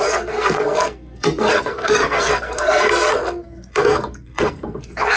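A spoon stirring ground beef in tomato sauce around a ceramic-coated frying pan: a run of rasping scrapes about once a second, with two sharp clicks a little past the middle.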